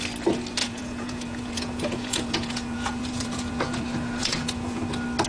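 Irregular light clicks and metallic taps of a wire coat hanger being hooked around a front coil spring to hang the brake caliper, a couple of taps louder than the rest, over a steady low hum.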